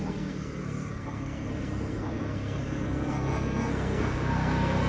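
A motor engine running with a low, steady hum that slowly grows louder.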